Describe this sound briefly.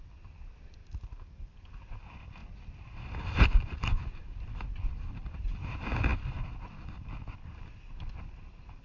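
Steady rumble and hiss of a boat at sea, with scattered knocks and rustling as fishing gear and a duffel bag are handled.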